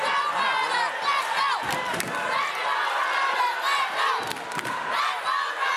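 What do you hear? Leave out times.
A basketball crowd in a school gymnasium, many voices shouting and cheering at once, loud and unbroken.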